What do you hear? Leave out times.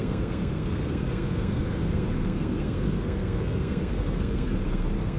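Mountain stream rushing over rocks and small cascades.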